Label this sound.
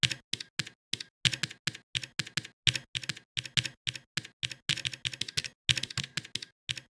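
keyboard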